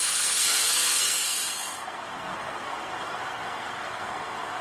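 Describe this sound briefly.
A heavy vehicle's air brakes releasing.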